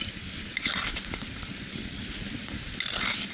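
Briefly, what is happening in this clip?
Metal camp cookware being handled: a utensil clinking, knocking and scraping against a pot in scattered light strikes, with a handful of louder clanks.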